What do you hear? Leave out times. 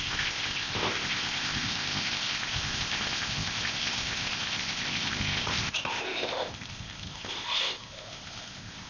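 Marinated tuna chunks deep-frying in a wide pan of hot sesame oil, a steady bubbling sizzle.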